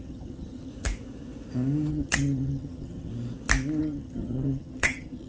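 Four finger snaps, evenly spaced a little over a second apart, with a person humming a few notes in time with them between the second and fourth snaps.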